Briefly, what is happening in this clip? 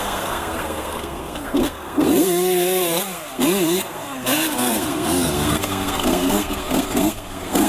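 Dirt bike engine being ridden, its pitch rising and falling over and over as the throttle opens and closes.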